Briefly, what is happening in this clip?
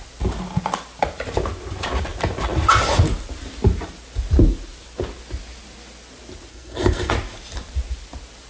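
Hands handling trading-card packs and boxes on a table: scattered light knocks and taps.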